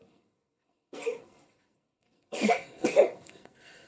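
A few short coughing sounds: one about a second in, then a longer run of them a little past halfway.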